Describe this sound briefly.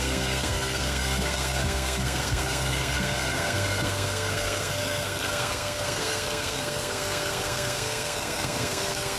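Tomato-onion masala sizzling and frying in a non-stick pan, with a plastic slotted spatula stirring and scraping.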